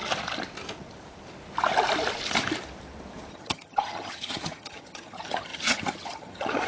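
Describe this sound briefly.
Boots wading through a shallow creek: water splashing and sloshing in uneven surges, one with each step, about six in all.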